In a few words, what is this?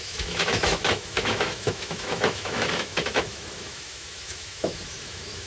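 hand tools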